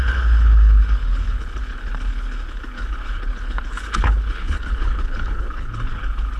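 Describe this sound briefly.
Dirt bike engine revving up and easing off while riding rough single-track, with scattered knocks and clatter from the bike over the ground. Heavy wind rumble covers the microphone.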